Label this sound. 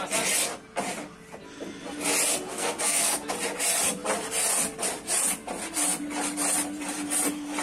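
woodworking hand tool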